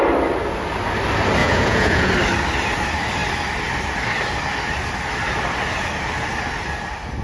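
Amtrak electric-hauled passenger train of stainless-steel Amfleet cars passing close by a station platform. A sudden rush as the locomotive goes by, loudest about one and a half seconds in, then steady wheel and air noise from the cars, which drops off sharply near the end as the last car passes.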